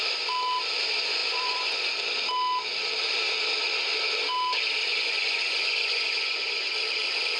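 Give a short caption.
Shortwave reception of the CHU Canada time signal on 14670 kHz through an HP 8920A service monitor's speaker.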